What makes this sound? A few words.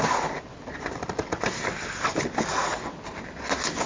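book pages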